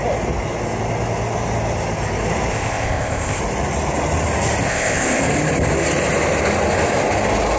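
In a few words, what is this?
street traffic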